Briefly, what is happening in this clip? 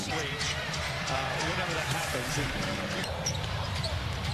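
NBA game broadcast playing at low level: announcers' commentary over arena crowd noise, with a basketball bouncing on the hardwood court.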